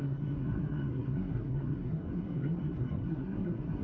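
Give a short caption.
Steady cabin roar of a Boeing 737 jet airliner's engines and airflow, heard from a window seat during descent. A faint steady high whine rides on top of the roar.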